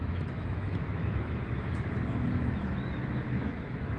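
Steady outdoor background noise, a low rumble typical of distant traffic. A faint humming tone runs through the second half.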